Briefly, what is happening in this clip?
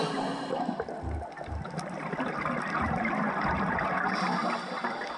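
Scuba diver breathing through a regulator underwater: short hissing inhalations alternate with rushes of exhaled bubbles.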